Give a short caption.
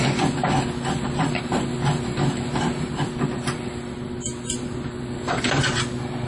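Screwdriver driving motherboard screws into a Dell OptiPlex 380 desktop's metal chassis: scattered small clicks and metallic knocks.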